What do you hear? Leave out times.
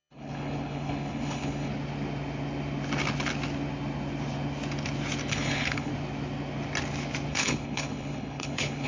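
Sharp plastic clicks and handling noises as a DVD case and disc are handled and the disc is loaded into a portable DVD player, over a steady low hum.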